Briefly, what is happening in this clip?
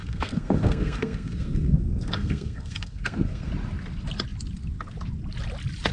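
Lake water lapping and sloshing against boats, with wind rumbling on the microphone.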